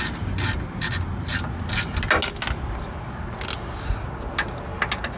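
Metal tool work on a car's brake caliper: a run of short metallic clicks, about two a second, then two louder knocks about halfway through, followed by a few scattered clicks.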